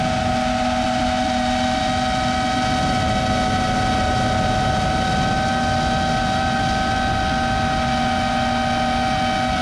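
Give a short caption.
FPV quadcopter's electric motors and propellers whining at a steady pitch, with wind rushing over the onboard camera's microphone.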